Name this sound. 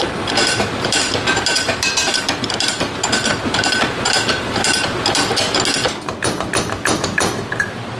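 hammer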